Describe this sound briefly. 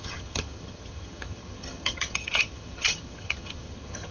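Scattered small clicks and taps of stationery being handled on a desk.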